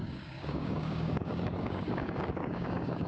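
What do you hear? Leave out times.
KTM Duke single-cylinder motorcycle engine running while riding at about 30 to 45 km/h.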